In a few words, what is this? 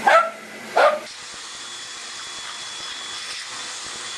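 vacuum cleaner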